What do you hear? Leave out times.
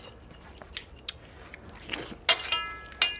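Eating by hand from steel plates: soft chewing and mouth sounds.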